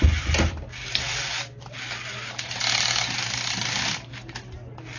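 Remote-control toy fighting robot's geared motors whirring and clicking as it is driven, in two spells, the second about two and a half seconds long. A thump sounds just after the start.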